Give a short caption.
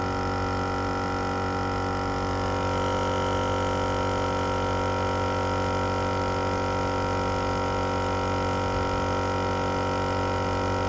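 GSPSCN dual-cylinder 12V portable air compressor running steadily with an even mechanical hum, pumping up a truck tire that is close to its target pressure.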